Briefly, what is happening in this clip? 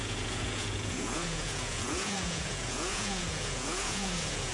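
Yamaha YZF 1000 inline-four idling with its airbox removed and the four carburettor intakes open, while its carburettors are being cleaned and balanced. It runs steadily.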